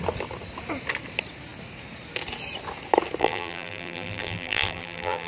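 Plastic toy excavator worked by hand, its bucket scraping into loose sand and tipping it into a plastic toy dump truck, with scattered light clicks and knocks of plastic. A single sharp click about four and a half seconds in is the loudest.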